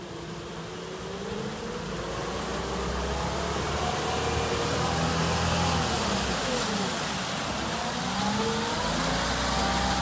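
Off-road 4x4's engine revving hard as it drives through deep muddy water, the pitch rising, dropping sharply about two-thirds of the way in as the throttle eases, then climbing again, over the rush and splash of water thrown up by the wheels. It grows louder as the vehicle approaches.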